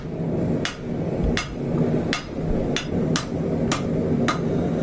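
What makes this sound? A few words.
hammer on anvil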